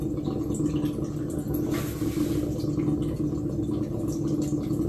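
Turbo cider running through a plastic tube into a glass demijohn, a quiet trickle of liquid filling the jar. The tube is run to the bottom of the jar to keep splashing down. A steady low hum runs underneath, with a brief hiss about two seconds in.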